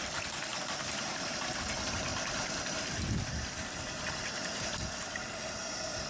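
Steady hiss of a Coleman liquid-fuel camp stove burner heating a saucepan. Over it come light ticks and scrapes of a wire whisk against the stainless steel pot, and a couple of soft knocks.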